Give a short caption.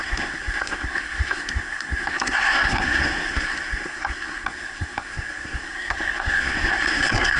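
Mountain bike rolling down a rocky, rooty trail: a constant rattle and clatter of the bike, with sharp knocks as the tyres and suspension hit rocks and roots.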